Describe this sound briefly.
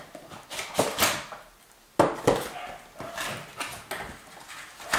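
Cardboard box and plastic toy packaging being opened and handled: irregular crinkling, rustling and clicking.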